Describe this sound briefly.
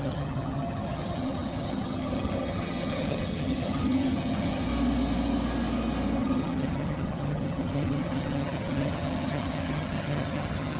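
Claas Lexion combine harvester's diesel engine running steadily as the machine drives.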